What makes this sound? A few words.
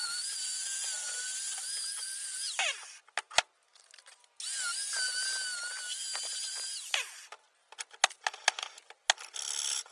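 angle grinder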